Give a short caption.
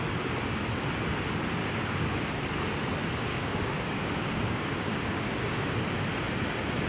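Waterfall plunging into a rocky gorge pool: a steady, loud rush of falling water.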